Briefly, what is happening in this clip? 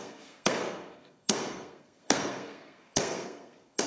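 Hand tools rasping and scraping the wooden handle of an axe in repeated strokes.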